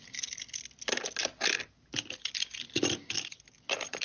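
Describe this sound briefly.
Die-cast toy trucks and a clear plastic storage case being handled on a tabletop: irregular small clicks and clacks of metal and plastic.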